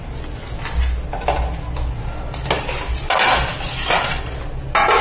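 Knocks and scrapes of a tray being handled against a plate as a slab of set burfi on butter paper is turned out of it: a few light knocks, one louder clatter about three seconds in, and another near the end.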